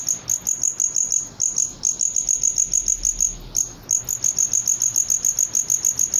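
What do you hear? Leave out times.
Field cricket chirping: a continuous high-pitched trill of rapid pulses, its loudness swelling and fading as it goes.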